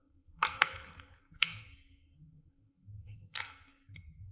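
Carved bar soap crunching and cracking as fingers press into it and snap off its cut cubes: two sharp cracks close together about half a second in, another about a second later, and one more late on, each with a brief crumbling tail.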